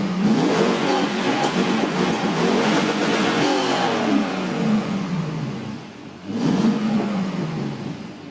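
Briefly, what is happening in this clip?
C5 Chevrolet Corvette convertible's 5.7-litre LS1 V8 being free-revved while parked. First a quick run of throttle blips.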